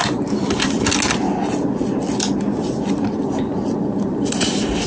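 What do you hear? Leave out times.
Paper handling at a desk: a small memo pad being flipped and handled, giving several crisp paper rustles and taps.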